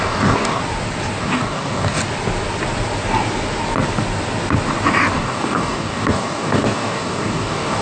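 A handful of sharp, brief clicks of steel surgical instruments, mostly in the second half, as a wound is being sutured, with soft rustling in between.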